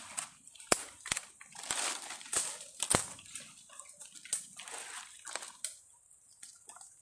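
Leaves and branches rustling, with scattered sharp knocks and scrapes, as someone climbs a tree gripping the trunk. The knocks come mostly in the first half, and the rustling dies down near the end.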